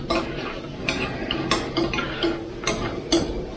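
Light, irregular clicks and scrapes, about two a second, of a cleaning patch and gloved hands working in a rifle's chamber, wiping out leftover solvent and crud.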